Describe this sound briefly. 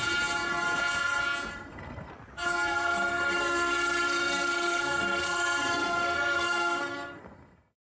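Mount Washington Cog Railway train climbing.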